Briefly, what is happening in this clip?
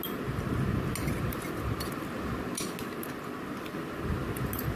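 Light metallic clinks of a stainless steel plate and bowl being handled during a meal: a dozen or so scattered sharp ticks.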